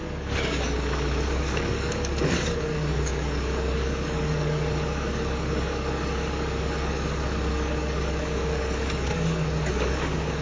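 Telehandler's engine running steadily, with a steady whine over it as the fork carriage is worked.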